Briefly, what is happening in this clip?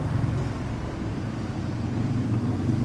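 Steady low rumble of busy night-market ambience, like traffic.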